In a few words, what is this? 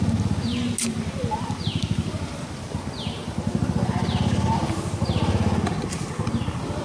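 bird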